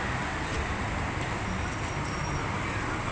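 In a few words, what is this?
outdoor ambience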